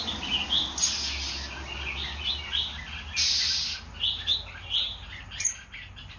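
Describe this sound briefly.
Red-whiskered bulbul singing: rapid runs of short chirping notes, broken by about a dozen loud, harsh bursts spread irregularly through.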